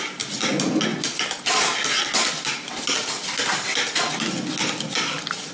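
A utensil beating raw eggs in a stainless steel mixing bowl, knocking and scraping against the metal in quick, irregular clicks.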